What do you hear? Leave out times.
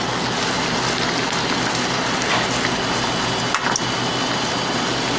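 Chicken chasseur sauce bubbling steadily in a frying pan as it reduces with butter stirred in, with sharp clicks of metal tongs against the pan as the chicken pieces are turned.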